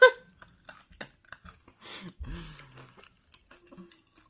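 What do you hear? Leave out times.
Close mouth and drinking sounds.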